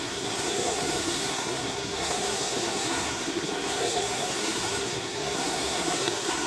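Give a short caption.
Wide-format inkjet flex banner printer running, its print-head carriage shuttling back and forth across the media. A steady mechanical running noise carries a whine that comes and goes with each pass of the carriage.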